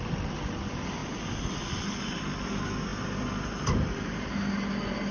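Hydraulic hay baler running, a steady mechanical noise from its motor and conveyor. There is a single sharp knock about four seconds in, and a steady low hum joins about a second later.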